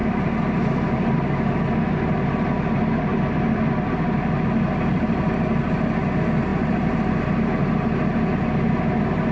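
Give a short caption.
Tugboat's diesel engine running steadily under load while towing, a loud, unchanging drone with steady tones.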